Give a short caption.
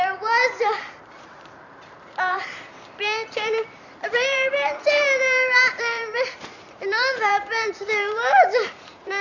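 A young child's high voice singing and vocalising in short phrases without clear words, some notes bending and some held.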